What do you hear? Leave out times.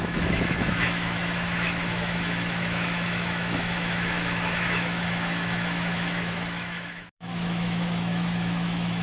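Steady machine hum with a low, even drone under a wash of noise.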